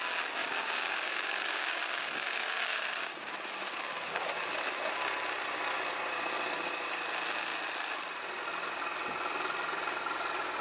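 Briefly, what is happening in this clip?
Suzuki Burgman 650 maxi-scooter under way: its parallel-twin engine running beneath wind rushing over the microphone.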